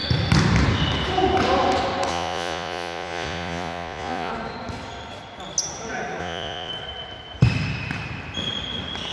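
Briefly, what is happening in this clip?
Indoor futsal play in a sports hall: the ball kicked with several sharp thumps, short high shoe squeaks on the court floor, and players shouting to each other, echoing in the hall.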